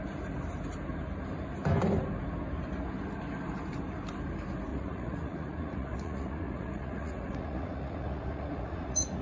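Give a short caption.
Steady low background rumble with a few soft knocks and clicks from hands laying fish fillets on a bamboo tray and salting them.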